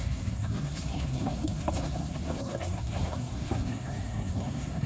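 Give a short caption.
Cow licking and slurping the last of a feed-and-water mash from the bottom of a plastic bucket: a steady run of small wet clicks and smacks.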